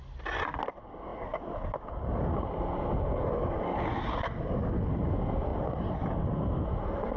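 Skateboard wheels rolling on the concrete of a skate bowl: a steady rumble that builds about one and a half seconds in, broken by a few sharp clacks of the board.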